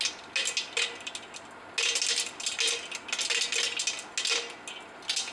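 Irregular clinking and rattling of hard objects against lab glassware, several small clicks a second, some with a brief glassy ring, from the stirred flask-and-ice-bath setup.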